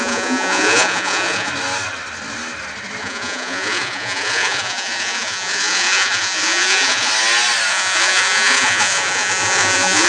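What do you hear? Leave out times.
1996 Polaris XCR triple snowmobile's three-cylinder two-stroke engine revving hard while the sled spins donuts in snow.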